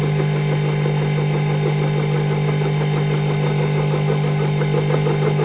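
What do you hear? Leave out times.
Emco Unimat 3 mini mill running steadily with a steady motor hum and whine.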